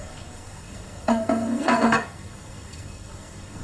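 Kitchenware clinking against a ceramic mixing bowl as a tablespoon of oil is tipped in: a couple of sharp knocks a little over a second in, then more clinking with a brief low ring, all over within about a second.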